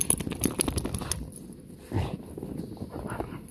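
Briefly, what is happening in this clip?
Two beagles play-fighting in snow.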